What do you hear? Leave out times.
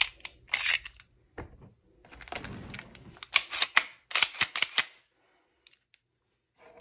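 Hands handling a 1911 pistol and pulling a string-tied tag and a clear plastic piece off it: scattered clicks, ticks and rustles.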